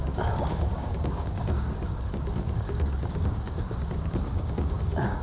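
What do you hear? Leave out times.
Steady low wind rumble on the microphone.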